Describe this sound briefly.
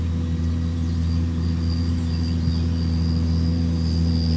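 Lamborghini R7.210 tractor's diesel engine running at steady working revs while it pulls a rotary hay rake, with a steady hum and a thin high whine on top. It grows slowly louder as the tractor comes closer.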